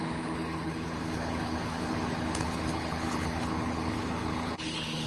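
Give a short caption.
Three-cylinder Detroit Diesel engine powering a sawmill, running steadily throughout.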